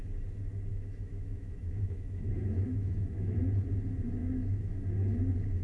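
Jeep Wrangler JK Rubicon's engine running with a steady low rumble, its pitch wavering slightly as the throttle changes.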